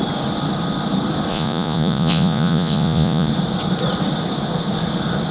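Steady low background hiss with scattered light ticks and snaps, one sharper snap about two seconds in.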